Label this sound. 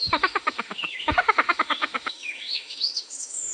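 cow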